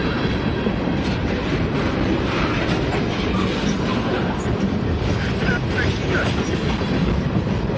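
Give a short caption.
Norfolk Southern freight train's cars rolling steadily past at close range. There is a continuous rumble with the rhythmic clickety-clack of steel wheels over the rail joints.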